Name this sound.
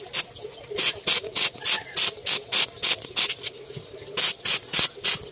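welder, angle grinder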